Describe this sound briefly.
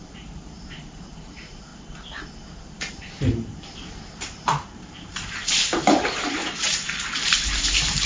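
Hands splashing and rubbing soapy water over a tubeless tyre and its alloy rim, spreading foam along the bead to check for air leaks.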